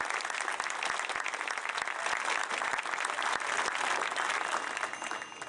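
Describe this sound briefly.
A crowd in stadium bleachers applauding.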